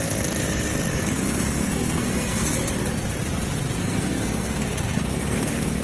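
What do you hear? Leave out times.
A long procession of motor scooters, Vespas among them, riding past one after another. Their small engines run in a steady, continuous mass of sound with no break.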